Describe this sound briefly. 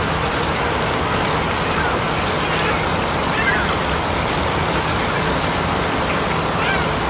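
Canada geese giving a few short, faint calls now and then, over a steady low hum and hiss.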